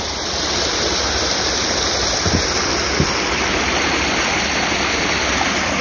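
Small woodland stream running, a steady rush of water that grows a little louder about half a second in. Two soft knocks in the middle.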